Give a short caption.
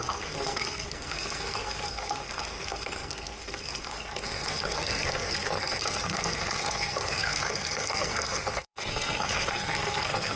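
Water trickling and splashing down the tiers of a small homemade cement tabletop waterfall fountain into its pools.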